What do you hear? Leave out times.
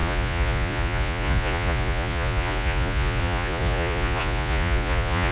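Steady rain falling, with scattered individual drops ticking.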